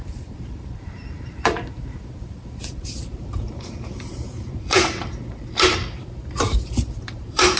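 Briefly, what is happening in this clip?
Push buttons on the front panel of a Sony STR-S5 stereo receiver clicking as they are pressed: about seven sharp clicks at uneven intervals, with a few softer ones between.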